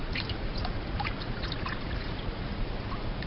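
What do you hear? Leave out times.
Fisher chewing and tearing at a trapped beaver's carcass.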